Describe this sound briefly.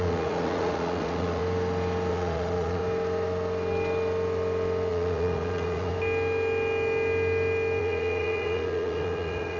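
Tracked skid loader's diesel engine running steadily as the machine drives up and tips its bucket into a dump trailer.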